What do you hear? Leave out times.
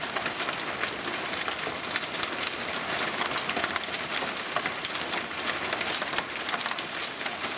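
Steady heavy downpour of large-drop thunderstorm rain.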